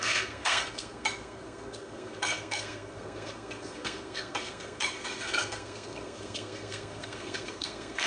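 Scattered light clinks and knocks of dishes and utensils being handled at a kitchen counter, the sharpest right at the start and about half a second in, over a faint steady hum.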